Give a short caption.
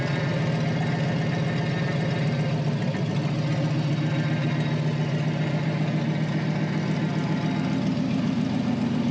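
The cab-over truck's swapped-in V8 idling steadily while the newly plumbed power steering is turned left and right.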